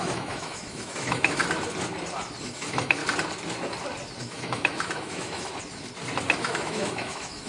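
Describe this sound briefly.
Automatic earloop face mask production line running, with the uneven repeated clatter and clicking of its stations cycling.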